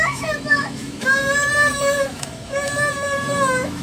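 A young child's voice making two long, high, drawn-out notes of about a second each, after a second of shorter wavering sounds.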